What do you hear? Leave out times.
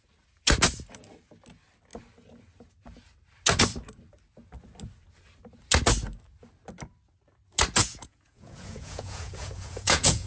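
Brad nailer firing nails through ash batten strips into board siding.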